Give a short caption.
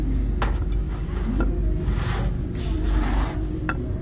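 Wooden pestle knocking and rubbing inside a wooden mortar: a few light knocks.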